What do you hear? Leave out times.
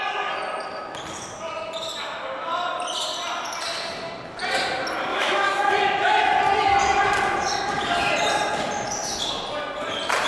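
Basketball game sound in a large gym: a ball being dribbled on a hardwood court, with players' and onlookers' voices calling out and echoing in the hall.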